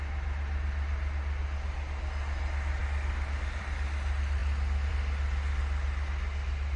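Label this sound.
train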